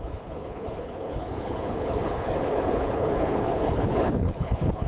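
Skateboard wheels rolling fast on asphalt, a steady roar that grows louder over about four seconds, with wind on the microphone and a few short knocks near the end.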